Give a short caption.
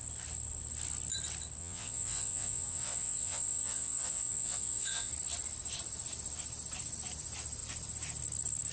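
Insect chorus.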